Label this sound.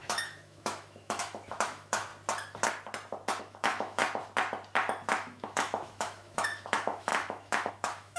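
squeaky toy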